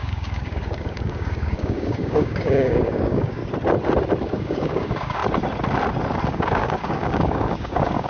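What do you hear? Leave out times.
Wind buffeting the microphone on a moving motorbike, with the bike's engine running underneath and uneven gusts and jolts from the dirt road.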